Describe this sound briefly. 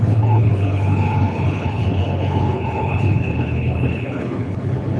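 Long, steady horn blasts sounding one after another over the noise of a large walking crowd.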